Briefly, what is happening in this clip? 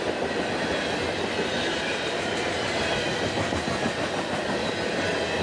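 Freight train rolling past at close range: steel wheels clattering over the rail joints under a mixed string of lumber-loaded centerbeam flatcars, boxcars and tank cars, with faint high squeals coming and going.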